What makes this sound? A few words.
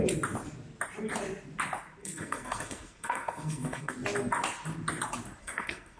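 table tennis ball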